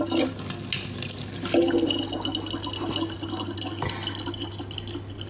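Thin stream of water from a faucet falling into a plastic water bottle: a faint, steady trickle with small splashes.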